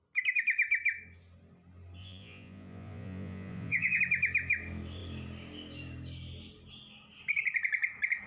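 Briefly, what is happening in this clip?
Yellow-vented bulbul (trucukan) singing.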